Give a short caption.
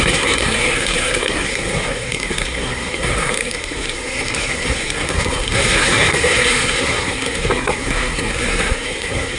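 Gale-force wind rumbling on the microphone and breaking seas rushing past a sailboat's stern as she runs downwind.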